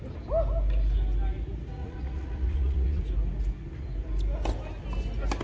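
Wind buffeting the phone's microphone with a heavy low rumble, over faint voices, then two sharp tennis-ball strikes about a second apart near the end.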